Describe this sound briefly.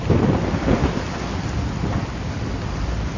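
Thunder rumbling over steady rain.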